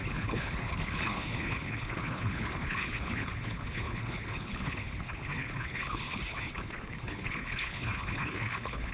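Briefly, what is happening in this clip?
Wind-driven chop splashing and sloshing against a kayak's hull as it is paddled, with wind buffeting the microphone.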